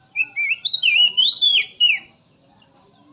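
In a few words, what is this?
magpie-robin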